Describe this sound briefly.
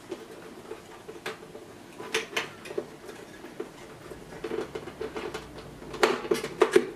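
Scattered clicks, taps and rattles of batteries and plastic parts being handled in the battery compartment of a 1985 Emerson portable TV-radio.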